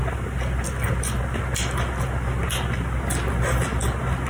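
Close-up chewing: scattered small crunchy clicks from a lettuce-wrapped fried spring roll being chewed, over a steady low hum.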